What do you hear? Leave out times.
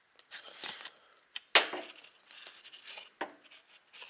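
A casserole being broken apart by hand and with a fork on crinkly baking paper over a metal tray.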